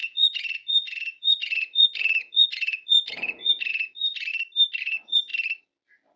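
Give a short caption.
Asian pied starling (jalak suren) calling: two short notes.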